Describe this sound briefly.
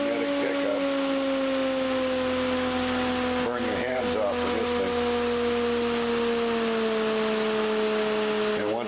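Bedini-Cole window motor running, giving a steady hum with a few clear tones that drift slowly lower in pitch, as the rotor gradually slows.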